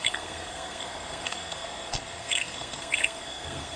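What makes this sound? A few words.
budgerigar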